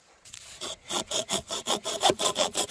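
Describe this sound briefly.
Small hand saw cutting through a dead log.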